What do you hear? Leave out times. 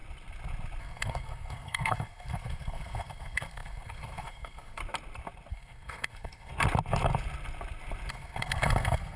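Downhill mountain bike running fast down a dry dirt trail: a steady rumble of wind on the microphone and tyres on dirt, broken by frequent sharp clatters and knocks from the bike over bumps and rocks.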